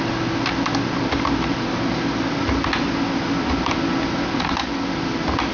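Keys pressed one at a time on a computer keyboard as a multi-digit ID number is typed in: about a dozen separate keystrokes, unevenly spaced and some in quick pairs, over a steady low hum.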